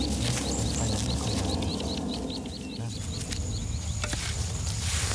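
Outdoor field ambience: a repeated short high chirp, about three a second, stops a little past halfway. A steady high whine comes in a little past halfway, over a low rumble, with a few faint rustles of straw stubble.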